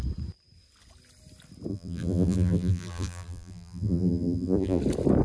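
Wind buffeting the microphone in an open rice field: a gusty low rumble that drops away about half a second in and comes back strongly about two seconds later.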